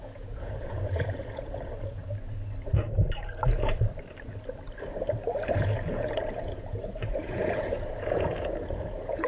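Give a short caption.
Muffled underwater sound picked up through a submerged camera's housing: a low rumble with gurgling and scattered sharp clicks and knocks.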